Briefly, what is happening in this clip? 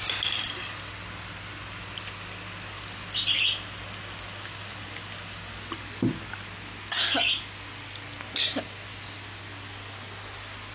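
A person coughing and clearing the throat in short, scattered fits after swallowing a mouthful of dry powder.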